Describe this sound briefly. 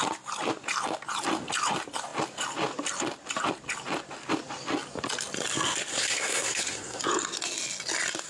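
Close-miked crunching and chewing of a brittle purple treat, with crackling as pieces are broken off it by hand.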